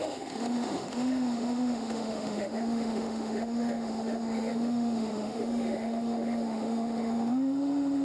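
Commercial Drink Machine countertop blender running at full power, crushing ice and strawberries into a margarita mix, with a steady motor hum. Its pitch steps up about seven and a half seconds in, and it cuts off near the end.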